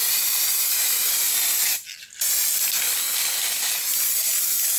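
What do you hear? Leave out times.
A round file rasps back and forth in quick strokes through the hole in a steel hook wrench's handle, with a metallic ring.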